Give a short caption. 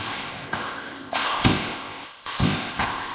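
Badminton rally.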